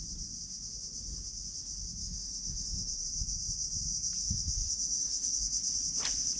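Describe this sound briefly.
Steady high-pitched chorus of insects from the mangrove trees.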